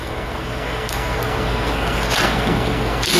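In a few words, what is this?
cordless drill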